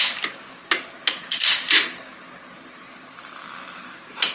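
Ratchet torque wrench, set to 12 Nm, clicking in short strokes as it tightens a motorcycle's oil drain bolt. There are several quick clicks in the first two seconds, a pause, then more clicks near the end. The wrench has not yet broken over at its setting.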